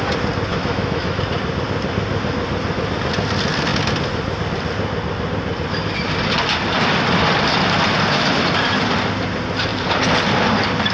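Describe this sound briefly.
Caterpillar 374F excavator's diesel engine running steadily during demolition, with repeated crunching and cracking of rubble as the building is broken up. The crunching comes in several bursts.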